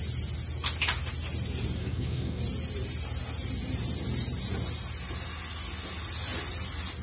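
Aerosol can of spray adhesive spraying in one long, steady hiss, with two brief clicks about a second in and a low steady hum underneath.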